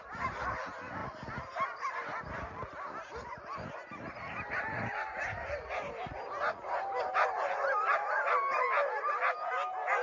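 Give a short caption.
A team of harnessed sled dogs barking and yipping together in a dense, overlapping chorus.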